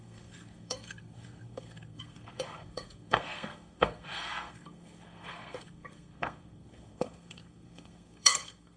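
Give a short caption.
A metal fork clinking and scraping against a glass mixing bowl while stirring a crumbly pecan and brown-sugar crumb topping.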